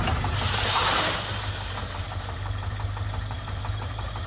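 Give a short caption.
Komatsu PC50 mini excavator's diesel engine running steadily with a low, even pulse while its clamshell grab scoops and dumps crushed stone.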